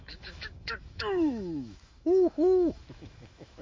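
A man's wordless exclamations as a perch is reeled up to the boat: a long falling "ohh" about a second in, then two short, loud hooting "oo-oo" calls just after halfway.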